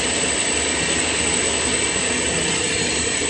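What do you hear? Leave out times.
Wood door and cabinet door sanding machine running: a steady mechanical whirr of its motors and spinning abrasive brush rollers, with a thin high whine throughout.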